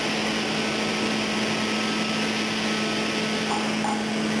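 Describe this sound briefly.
Horizontal beam panel saw at work on a stack of plywood panels.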